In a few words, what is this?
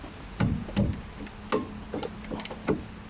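ratchet wrench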